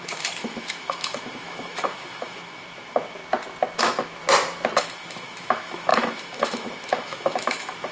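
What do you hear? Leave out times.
Irregular small metallic clicks and clinks, with a few louder knocks, as a screwdriver works the terminal screws of a wall outlet and the outlet and its wires are handled.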